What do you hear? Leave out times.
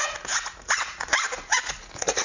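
Latex twisting balloons being twisted and handled, rubbing against each other and the hands in a long run of quick, irregular strokes with brief gaps.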